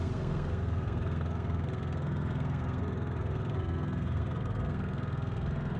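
Engine of a motorized outrigger boat running steadily under way, an even, unbroken drone.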